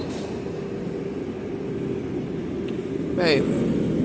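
Steady low hum of a supermarket's open refrigerated display case and store ventilation, with a faint held tone. A short vocal sound comes near the end.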